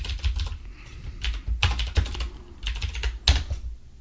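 Typing on a computer keyboard: short runs of keystroke clicks with brief pauses between them, as a short terminal command is typed out.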